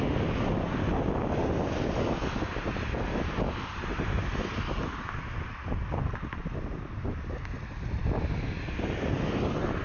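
Wind buffeting the phone's microphone, a loud, uneven rumble, mixed with road traffic passing on the bridge.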